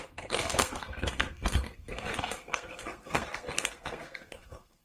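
Plastic snack bag crinkling and crackling as it is opened and handled, a dense run of sharp crackles that stops abruptly near the end.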